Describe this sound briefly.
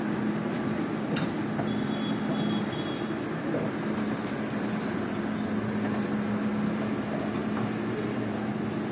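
A heavy diesel engine running steadily with an even hum, from the loaded crawler excavator or the lowboy truck carrying it. Street noise and voices around it, with a few sharp clicks.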